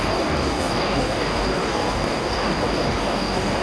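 Steady rushing background noise with a faint, steady high-pitched tone over it; no distinct events.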